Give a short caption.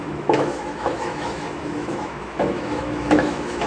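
Wooden spatula stirring and scraping thick sauce around a granite-coated wok, with irregular knocks and scrapes of the wood against the pan.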